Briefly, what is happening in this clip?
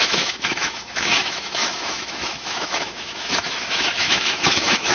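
Paper towel rustling and crinkling as small parts are handled and wiped dry, with frequent light clicks and clinks of small metal and plastic parts.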